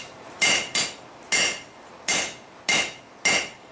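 Hand hammer striking the red-hot end of a steel bar stood upright on the anvil, about eight evenly spaced blows, each with a bright metallic ring: upsetting the bar's end to flare it.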